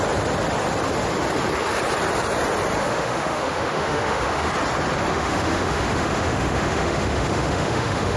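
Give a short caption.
Black Sea surf: small waves breaking and washing up the shore in a continuous rushing wash that swells and eases.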